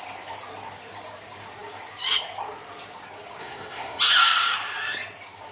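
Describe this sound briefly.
Liquid slime trickling from the neck of a squeezed rubber balloon into a glass dish of slime.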